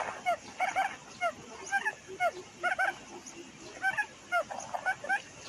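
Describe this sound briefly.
Quail calling: many short, clipped notes in quick clusters.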